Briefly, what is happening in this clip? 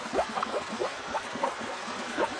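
Water trickling and bubbling over stones.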